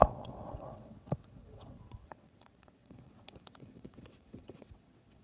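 Wet mouth sounds from an open mouth holding a gummy candy on the tongue: a short breathy rush with a few sharp saliva clicks at the start, then faint scattered wet clicks that die away near the end.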